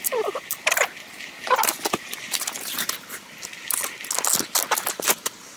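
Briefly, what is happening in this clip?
Husk sheaths being torn and peeled off fresh bamboo shoots by hand: irregular crisp snaps, cracks and tearing crackles.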